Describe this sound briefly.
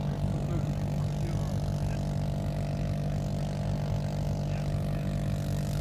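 Snowmobile engine running at a steady, unchanging pitch while towing a loaded inflatable boat uphill over snow.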